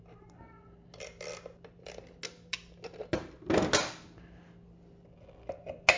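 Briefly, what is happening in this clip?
Irregular metallic clinks and rattles of hand tools and motorcycle parts as a Kawasaki KD175's rear wheel comes off: the brake stay arm is worked loose, the drive chain is handled at the rear sprocket, and the drum brake panel is pulled from the hub. A faint steady hum runs underneath.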